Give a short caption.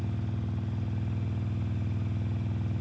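2020 Harley-Davidson Forty-Eight's air-cooled 1200 cc V-twin, fitted with Khrome Werks slip-on mufflers, running at a steady cruise.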